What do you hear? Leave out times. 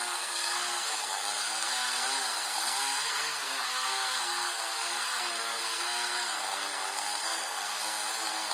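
Chainsaw cutting through a tree trunk, its engine pitch dipping and recovering again and again as it bogs under load.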